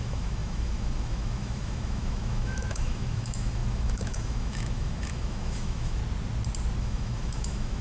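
Computer mouse clicking several times at irregular intervals, most of them from about two and a half seconds in, over a steady low hum.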